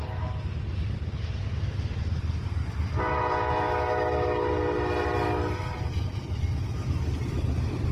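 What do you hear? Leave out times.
Norfolk Southern diesel locomotives sounding their air horn for the grade crossing.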